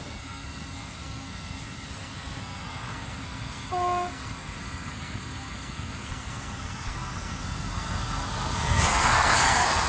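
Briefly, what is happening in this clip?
Long mixed freight train rolling past on an electrified line, its wheels rumbling steadily on the rails.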